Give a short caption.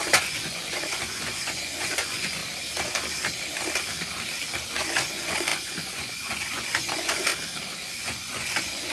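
Steady hiss with many irregular small clicks and ticks, and a faint steady high tone underneath.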